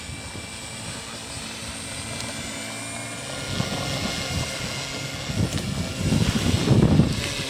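The brushless electric outrunner motor and 13x6 propeller of a large RC model airplane running with a steady high whine. A loud, uneven low rumble joins in about six seconds in.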